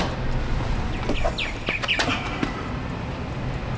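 Plastic louvered vent cover on a Ford Bronco tailgate being pressed into place with a few sharp clicks, one at the start and another about two seconds in. Short bird chirps are heard faintly in between.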